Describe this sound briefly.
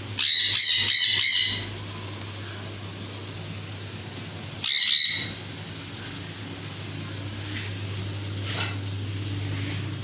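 Sun conures screeching: loud, harsh calls in four bursts, three of them quick runs of several screeches and one a single call, over a steady low hum.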